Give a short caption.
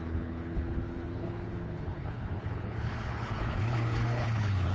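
Engines of several Seven-style lightweight open sports cars running on a race circuit, their pitch rising and falling as they accelerate and back off through the bends, several at once.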